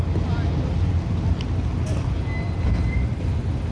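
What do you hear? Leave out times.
Steady low rumble of road traffic outdoors, with a few light knocks.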